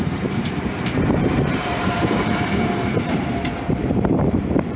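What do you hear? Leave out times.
PESA SA136 diesel multiple unit passing close along the platform: diesel engine running and wheels rolling on the rails, loud and steady.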